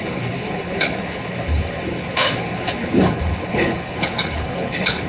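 Scattered clinks and taps of spoons and forks against plates and dishes at a meal table, the loudest about two and a half seconds in, with a few soft knocks between them.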